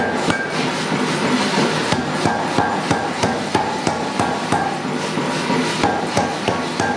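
Mechanical power hammer striking a red-hot layered Damascus billet (15N20 and EN42J steel): two blows about half a second in, then a steady run of blows at about three a second, forge-welding the stack together. A steady machinery noise runs behind the blows.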